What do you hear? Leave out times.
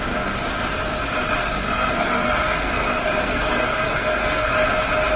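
Bench grinder running, with a small steel piece held against the spinning wheel and ground: a steady whine over a grinding hiss.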